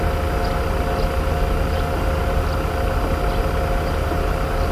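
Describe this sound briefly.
KiHa 48 diesel railcar running toward the listener from a distance, a steady low engine rumble with a faint steady whine over it.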